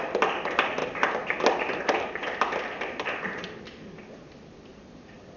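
A hall audience applauding in scattered hand claps that die away about four seconds in.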